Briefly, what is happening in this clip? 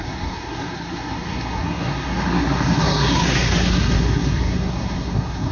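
Motor scooter approaching and passing close by.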